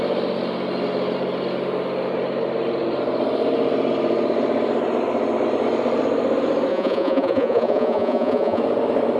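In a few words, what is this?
ship engine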